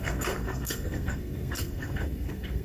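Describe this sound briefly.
A person chewing kimchi.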